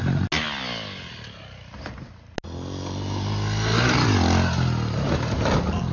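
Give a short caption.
Small dirt bike engine revving, its pitch rising and falling with the throttle. The sound breaks off and restarts abruptly a few times.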